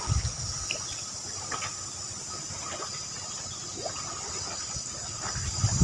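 Steady high-pitched drone of insects in outdoor ambience, with faint scattered ticks. About five and a half seconds in, an irregular low rumble rises over it and is the loudest sound.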